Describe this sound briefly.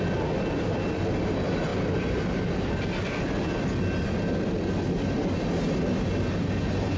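Loaded covered hopper cars of a freight train rolling past at speed: a steady rumble of steel wheels on rail with clickety-clack of the wheels over the track.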